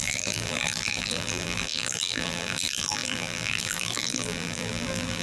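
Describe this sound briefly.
Close-miked ASMR mouth sounds: quiet, irregular wet clicks and smacks of lips and tongue right at a condenser microphone.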